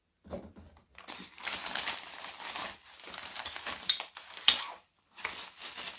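Crinkling and rustling of packaging and the tripod's fabric carry bag being handled, starting about half a second in, in irregular scrapes and crackles with a sharper rustle about four and a half seconds in.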